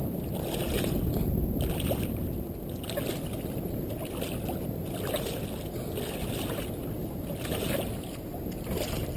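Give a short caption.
Water splashing and lapping at a float tube.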